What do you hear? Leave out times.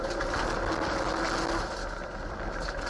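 Mitsubishi Lancer Evolution VII Group A rally car's turbocharged four-cylinder engine, heard from inside the cabin, revving hard and easing off repeatedly as the driver changes gear and lifts for corners. Tyre and gravel noise runs underneath it.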